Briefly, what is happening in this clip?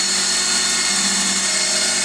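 LIP 515 surface grinder with its wheel grinding the workpiece on the magnetic chuck.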